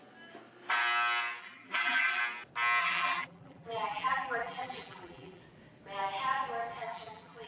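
School fire alarm set off at a pull station with a sharp click, then the alarm sounds three loud blasts in quick succession. About three and a half seconds in, a recorded voice evacuation announcement starts over the alarm speakers.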